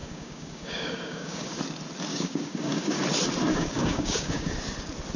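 Rustling and swishing of tall grass and plants brushed by a person moving through them on foot, growing louder about one and a half seconds in, with sharp swishes near the middle.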